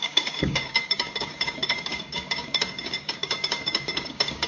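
A metal utensil whisking instant coffee and hot water by hand into dalgona foam, clinking rapidly and continuously against the sides of a glass container, with a dull knock about half a second in.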